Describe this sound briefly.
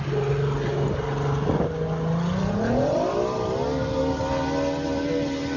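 Formula 1 powerboat's two-stroke V6 outboard engine running steadily at low revs.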